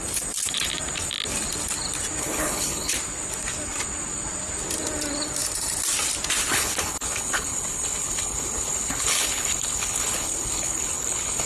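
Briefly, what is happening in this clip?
Steady high-pitched insect drone.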